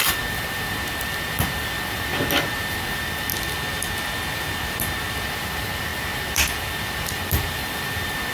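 K'nex plastic rods and connectors clicking as they are handled and snapped together by hand: a string of irregular, sharp clicks, the loudest about six and a half seconds in.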